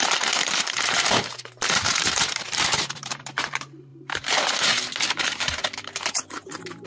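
Metallised plastic potato-chip bag crinkling in bursts as it is handled, opened and tipped. The chips shift and rustle inside it, with quieter rustling near the end as they slide out.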